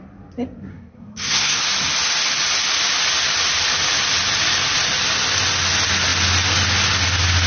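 Rice-flake dosa batter hitting a hot buttered pan: a sudden loud sizzle breaks out about a second in and carries on as a steady hiss.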